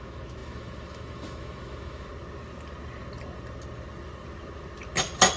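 Low steady room hum, then near the end two sharp clinks a fraction of a second apart: a metal fork against a stainless-steel saucepan.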